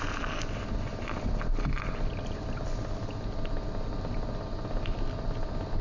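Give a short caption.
A steady low rumbling drone with faint held tones above it, from a sound-art piece played over loudspeakers.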